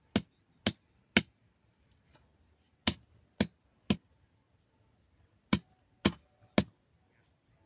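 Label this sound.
bamboo pole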